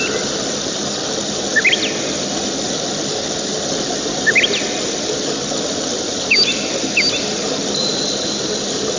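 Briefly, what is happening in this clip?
Steady mechanical hum.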